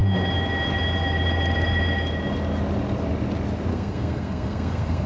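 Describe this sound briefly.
A car driving away.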